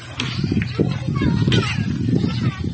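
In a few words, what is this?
voices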